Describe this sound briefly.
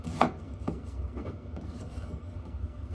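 Kitchen knife slicing an onion into wedges on a wooden cutting board.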